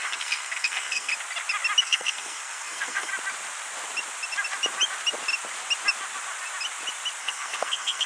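Birds calling faintly: a quick run of short high notes repeating a few times a second, with a few soft clicks underneath.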